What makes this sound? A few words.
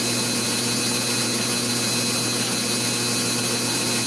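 room tone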